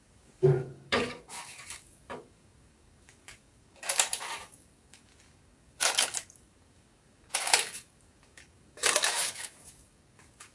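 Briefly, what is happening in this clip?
Crisp baked flatbreads being lifted off baking paper and set down on a wire cooling rack.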